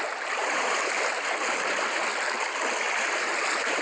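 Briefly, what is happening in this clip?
Steady noise of a shallow river's water running over its rocky bed, with the splashing of legs wading through it.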